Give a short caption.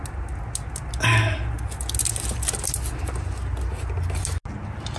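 Rubber hoses, plastic connectors and wiring in an engine bay being handled by hand: scattered light clicks and rattles.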